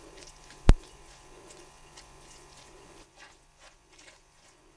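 Black plastic spoon stirring mayonnaise-dressed salad in a glass bowl: faint soft squishing with small scattered clicks. One sharp, loud click about a second in.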